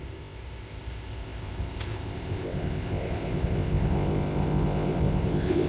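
Electric train approaching the station, its rumble growing steadily louder, with a faint steady tone rising over it in the second half.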